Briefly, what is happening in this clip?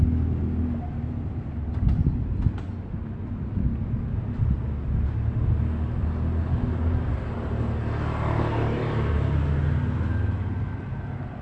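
Street traffic.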